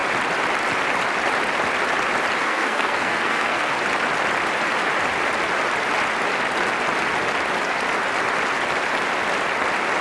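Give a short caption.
Audience applauding steadily, an unbroken ovation with no let-up.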